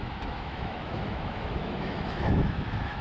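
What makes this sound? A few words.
wind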